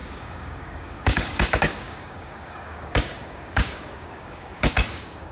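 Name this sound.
Roman candle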